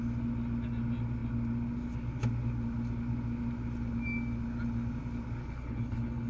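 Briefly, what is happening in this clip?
Rally car engine idling steadily, heard from inside the cabin.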